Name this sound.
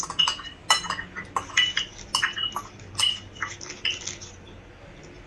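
cutlery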